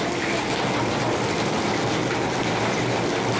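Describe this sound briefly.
Steady rain falling, an even rushing hiss that holds at a constant level throughout.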